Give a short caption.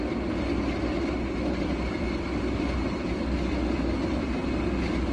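Aircraft engines running steadily at close range: a loud, even noise with a few thin, steady whining tones over it, neither rising nor falling.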